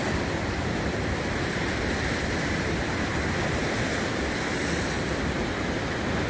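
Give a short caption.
Surf breaking and washing up a sand beach.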